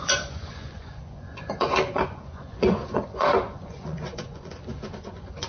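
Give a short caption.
Steel oil pan of a Subaru Forester engine clanking and knocking as a screwdriver pries and works it loose from the block.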